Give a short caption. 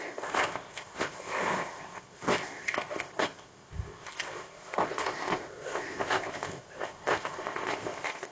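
Small plastic toys and their packaging being handled by hand: scattered clicks and taps with crinkling rustles between.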